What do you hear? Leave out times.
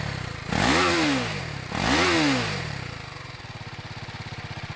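BMW G310R's 313 cc single-cylinder engine starting and idling through its stock exhaust.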